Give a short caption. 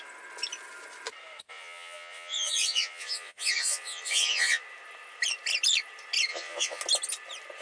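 Rapid high-pitched squeaky chirps that glide up and down in quick runs with short pauses, with no low end at all: voices and table sounds sped up and pitched high.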